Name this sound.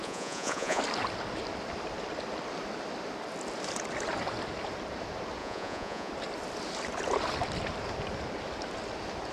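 paddle strokes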